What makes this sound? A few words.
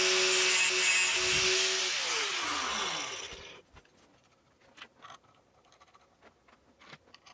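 angle grinder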